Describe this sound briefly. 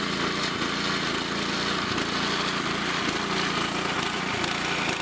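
Petrol-engine lawn scarifier running as it is pushed across a lawn: a steady engine drone under a dense, gritty rasp of its blades raking through turf and thatch.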